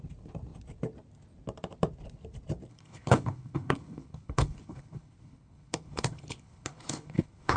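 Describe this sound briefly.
Irregular small clicks and taps of hand tools on a smartphone's small plastic and metal parts as the cover over the mainboard is taken off.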